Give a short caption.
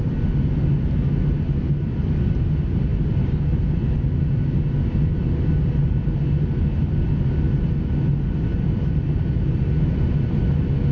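Steady jet engine and airflow noise inside the cabin of a Boeing 737-800 airliner on approach to land, heard from a seat over the wing: an even low rumble with a faint steady hum above it.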